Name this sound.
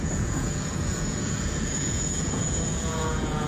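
propeller plane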